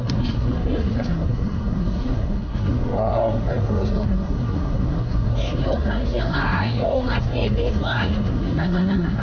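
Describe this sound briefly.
Steady low rumble of a car's engine and road noise heard inside the cabin, with short bits of voice over it.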